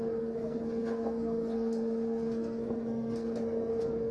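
Inclined rail car running along its steel track: a loud, steady hum at two pitches, with scattered light clicks.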